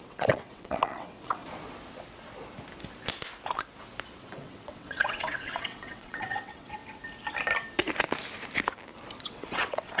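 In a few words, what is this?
pouring water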